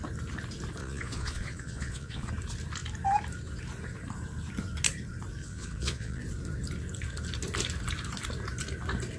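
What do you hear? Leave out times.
Maltese dogs licking and chewing a soft, ripe persimmon held in a hand: faint wet smacking and small clicks.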